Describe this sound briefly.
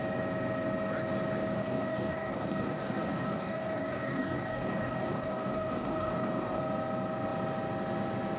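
Helicopter in flight heard from inside the cabin.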